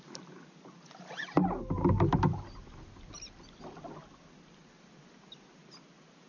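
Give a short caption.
Water slapping and splashing against a fishing kayak, with scattered small knocks.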